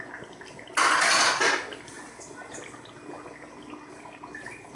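A brief clatter of a utensil against the steel karahi about a second in, lasting under a second. Around it, beef pieces in oil and masala cook in the pan with a faint crackle.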